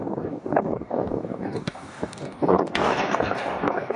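Wind rumbling in gusts on the microphone, with a few sharp thumps.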